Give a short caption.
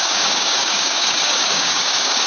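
Fast, muddy rainwater torrent rushing and churning through a bamboo-framed fishing net: a steady, loud rush of water.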